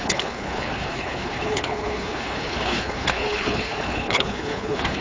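Light, unevenly spaced ticks, four or five of them, as a soldering iron tip and solder wire work along the pins of a surface-mount microcontroller, with a faint hiss near the middle, over a steady low hum.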